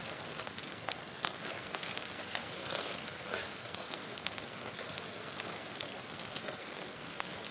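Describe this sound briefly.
Pacific saury grilling over charcoal on a shichirin: a steady sizzle with many small, irregular crackles from the hot coals and flaring flames.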